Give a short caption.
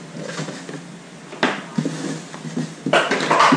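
A styrofoam growbox handled on a table: scattered rubbing and light knocks.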